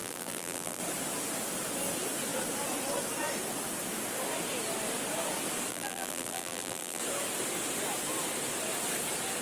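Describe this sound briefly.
Fast-flowing floodwater rushing through a street.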